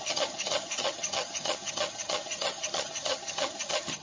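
Generac standby generator's two-cylinder engine cranking over on its starter motor without firing, an even chug about five times a second, during a compression test with a gauge in one spark plug hole and the fuel shut off. The cranking stops right at the end; the gauge reads about 195 to 200 psi, close to the expected 210.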